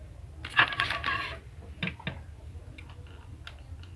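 Metal clatter and clinking about a second in, lasting under a second, then two sharp clicks and a few light ticks: a metal screwdriver and tools being handled at the hook of an industrial straight-stitch sewing machine, just before the hook screws are loosened to retard the hook timing.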